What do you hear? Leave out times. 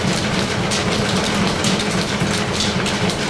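Belt-driven horizontal milling machine running steadily under power feed, its gear cutter cutting a tooth in a gear blank held on a dividing head.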